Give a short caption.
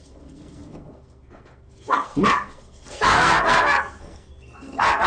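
A dog barking.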